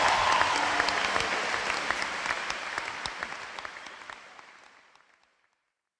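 Audience applauding, with a brief falling vocal note at the very start; the applause fades out steadily to silence about four and a half seconds in.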